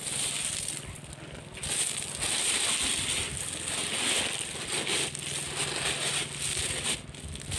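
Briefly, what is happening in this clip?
Digging a pit in the ground.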